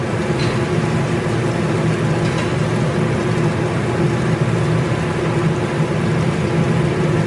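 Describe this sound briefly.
Steady low hum of a kitchen exhaust fan running over the stove.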